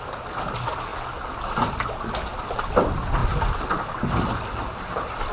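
Wind buffeting the microphone, with small waves lapping and slapping irregularly against the jon boat's hull.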